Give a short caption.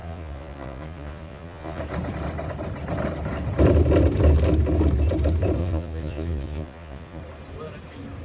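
Cabin noise of a Solaris Urbino 15 city bus on the move.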